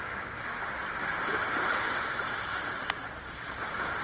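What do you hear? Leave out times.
Small waves breaking and washing over rocks and sand at the shoreline.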